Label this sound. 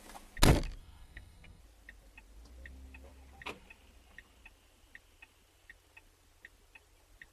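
turn signal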